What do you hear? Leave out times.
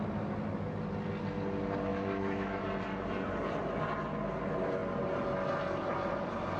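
Low-flying military helicopters overhead.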